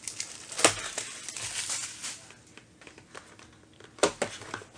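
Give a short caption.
Foil-wrapped trading-card packs and a cardboard hobby box being handled and opened: irregular crinkling and rustling of the wrappers with scattered sharp taps and clicks.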